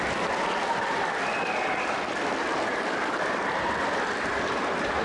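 Audience applauding steadily, the dense clapping of many hands.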